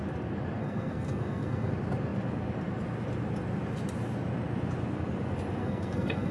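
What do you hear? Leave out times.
Inside the cab of an HGV lorry on the move: steady diesel engine and tyre noise.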